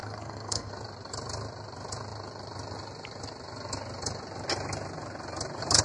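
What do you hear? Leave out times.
Tractor engine running as it pulls a two-bottom reversible mouldboard plough through the soil.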